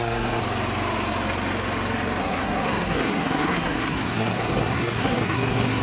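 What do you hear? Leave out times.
Small single-cylinder engine of a Craftsman mini riding mower running steadily as the mower is driven, its mower blades partly engaged because the belt is not releasing.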